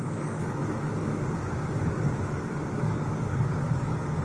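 Steady room noise: a continuous low hum under a broad, even rushing sound, with no speech.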